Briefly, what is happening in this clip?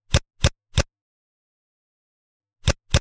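Computer keyboard keystrokes: about a dozen sharp clicks at an uneven typing pace.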